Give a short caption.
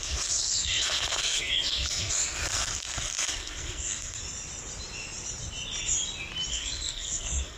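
Woodland birds chirping and singing.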